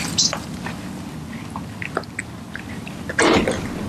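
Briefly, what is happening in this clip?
Doberman chewing raw chicken with the feathers on.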